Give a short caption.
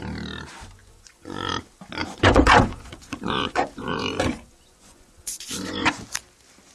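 Domestic pig grunting repeatedly: a run of short, irregular grunts with brief pauses between them.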